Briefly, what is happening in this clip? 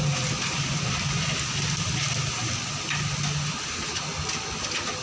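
Wood fire in a native kalan crackling under a cooking pot: a steady hiss with scattered sharp pops and snaps.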